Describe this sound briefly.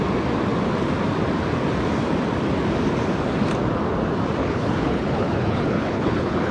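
Steady rushing of a fast river running over riffles close to the microphone, an even noise that does not change.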